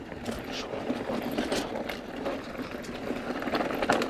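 Mountain bike rolling fast down a dirt trail, heard from a camera on the rider: tyres rumbling over wet dirt and stones, with the bike rattling in many quick clicks and knocks over the bumps.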